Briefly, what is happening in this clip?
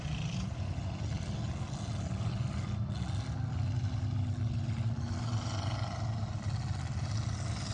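Engines of several demolition derby cars and trucks running and revving over a steady low rumble, with a few sharp knocks.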